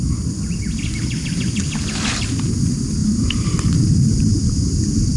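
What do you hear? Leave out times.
Outdoor bush ambience: a steady low rumble under a high, even hiss, with faint bird calls and scattered small clicks.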